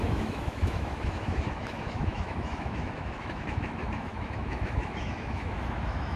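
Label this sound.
ambient noise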